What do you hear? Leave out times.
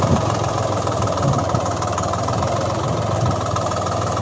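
Steady tractor-engine drone running without a break.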